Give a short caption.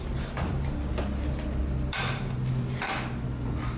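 Stage combat.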